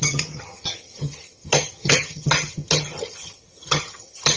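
A utensil knocking repeatedly against a bowl while crushed potato and cooked vegetables are mixed, about nine sharp taps at roughly two a second.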